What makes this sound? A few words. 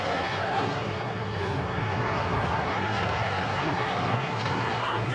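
race car engines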